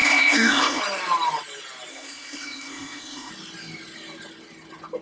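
Countertop blender switched off after blending a milkshake: its motor winds down, the pitch falling for about a second until it stops. A faint hum and a few faint clicks follow near the end.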